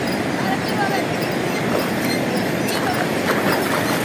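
Steady rush of outdoor background noise at a river, with a few faint short calls now and then.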